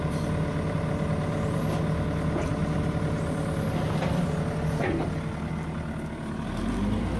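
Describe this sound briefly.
2012 John Deere 85D excavator's diesel engine running steadily while the machine is operated.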